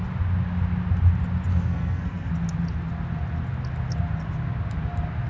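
Steady low rumble, with faint short high ticks scattered through it and a faint thin steady tone coming in about halfway.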